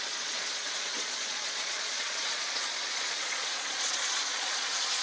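Shrimp, cuttlefish and vegetables sizzling in sauce on a large steel griddle, a steady hiss that starts suddenly just after the start.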